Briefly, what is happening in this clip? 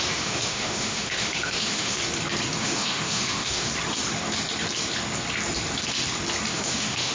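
Bathtub tap water comes on suddenly and runs steadily into the tub.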